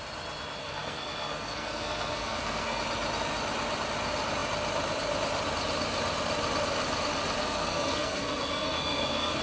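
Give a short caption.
Manitou telehandler's diesel engine running steadily.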